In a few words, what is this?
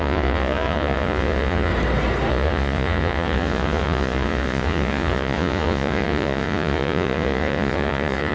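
model train horn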